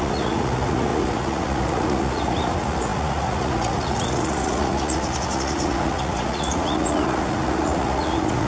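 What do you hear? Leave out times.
Outdoor ambience.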